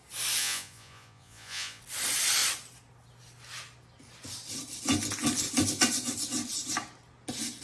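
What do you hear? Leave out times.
Steel blade of a hand floor scraper scraping flaky old kiln wash off a ceramic kiln shelf, a rasping scrape. A couple of short scrapes come first.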